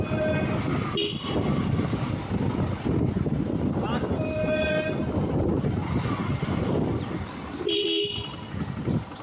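Motorcycle running along a street with wind buffeting the microphone, while a vehicle horn toots four times in short beeps, the longest about four and a half seconds in.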